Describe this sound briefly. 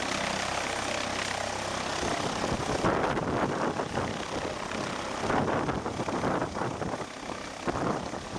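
MD 902 Explorer air ambulance helicopter running on the ground with its rotors turning.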